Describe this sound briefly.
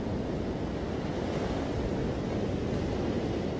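Ocean surf: a steady low wash of breaking waves that swells and eases, with a few brief hissing breaks of foam.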